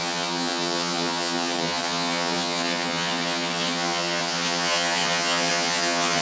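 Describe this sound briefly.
Postwar Lionel 2333 New York Central F3 O-gauge locomotive running with a long freight train.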